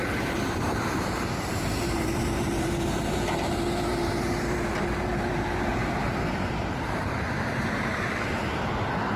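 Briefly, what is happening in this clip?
Highway traffic going by: a steady rumble of tyres and engines from passing vehicles.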